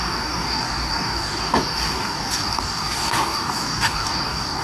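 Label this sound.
tennis racket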